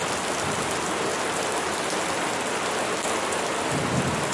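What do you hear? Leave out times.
Steady rain falling on foliage and ground, an even, continuous patter.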